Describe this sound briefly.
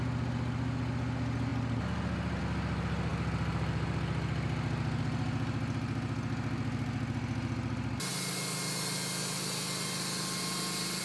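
Engine of a Wood-Mizer portable bandsaw mill running steadily under load as the band blade saws through a squared log.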